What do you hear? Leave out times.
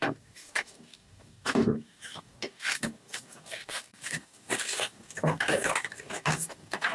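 Metal quilting-frame parts, including the bottom carriage, being handled and set down on a table: a run of small clicks, knocks and scrapes.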